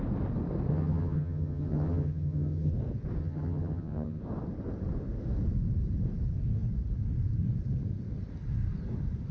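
Heavy wind buffeting on a chest-mounted GoPro's microphone from a bike coasting fast downhill: a loud, steady low rumble that eases briefly a few times.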